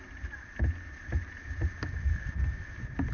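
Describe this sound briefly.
Handling noise on a handheld camera's microphone: a low rumble with scattered knocks, over a steady high-pitched tone.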